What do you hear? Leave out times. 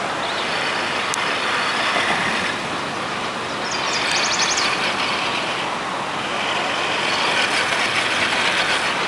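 Tamiya Toyota Tundra RC truck's electric motor and gearbox whining as it crawls over dirt and rocks.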